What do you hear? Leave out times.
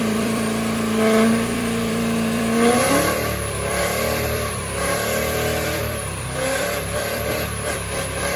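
Diesel Chevrolet Silverado pickup doing a burnout: the engine revs up and holds high revs.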